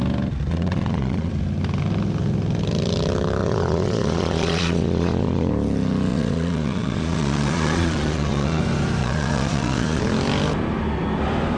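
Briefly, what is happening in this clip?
ATV engines running under load, the engine pitch rising and falling again and again as the quads accelerate and ease off.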